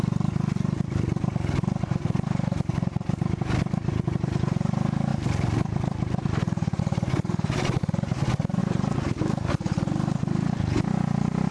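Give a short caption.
Dirt bike engine running under way on a rough trail, the revs rising and falling with the throttle. Constant buffeting and rattling runs underneath.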